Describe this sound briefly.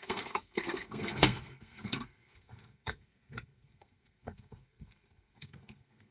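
Hand-held crank can opener working around a can's rim: a string of irregular metallic clicks and scrapes.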